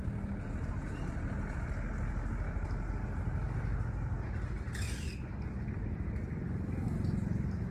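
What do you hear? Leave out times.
Street traffic and vehicle engine noise, a steady low rumble.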